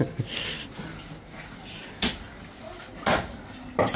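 A knife chopping Muscovy duck meat and bone: three sharp chops, the later two about a second apart.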